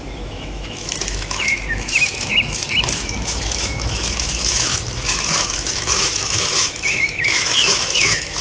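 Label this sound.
plastic bag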